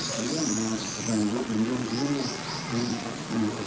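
Small birds chirping: repeated short, high chirps, faint against a low background of other low calls or voices.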